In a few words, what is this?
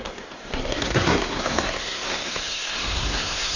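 food sizzling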